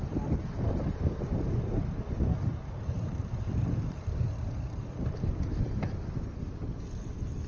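Riding noise from a mountain bike rolling on pavement: unsteady low rumble of wind on the camera microphone together with tyre noise, with a faint click about five and a half seconds in.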